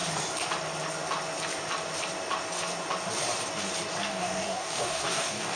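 Small electric motor of a battery-powered cat toy whirring under its round fabric cover as it turns the hidden wand, its pitch wavering up and down, with a few light ticks.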